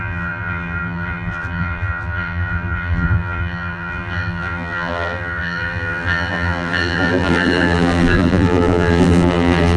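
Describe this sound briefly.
Level-crossing warning bells ringing steadily while a bilevel commuter train approaches.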